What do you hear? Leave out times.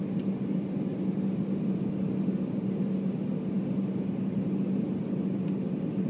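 Airbus A319 cabin noise on final approach: engine and airflow running as a steady roar with a constant low drone, heard inside the cabin from a window seat beside the engine.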